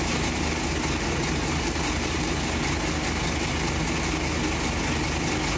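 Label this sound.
truck engine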